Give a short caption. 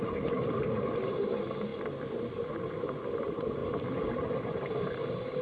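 Steady underwater ambience heard through a dive camera's housing: an even, murky noise with a low hum in it and no distinct events.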